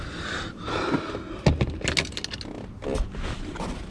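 Handling noise from a camera gripped and moved by hand: rustling, then a knock and a quick cluster of light clicks and rattles about two seconds in.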